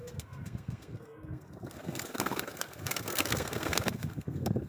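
Domestic pigeons cooing at the loft, over a low rumble of wind buffeting the microphone. About two seconds in, a louder rush of noise lasts for about two seconds.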